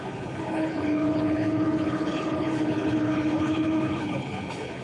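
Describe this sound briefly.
Long, steady horn blasts sounding one after another over the noise of a large walking crowd.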